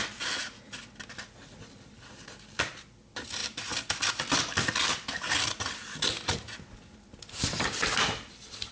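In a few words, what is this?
pocket knife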